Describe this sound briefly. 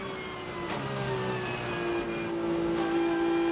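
Porsche 911 GT3 Cup (991.2) race car's 4.0-litre flat-six engine, heard from the cockpit.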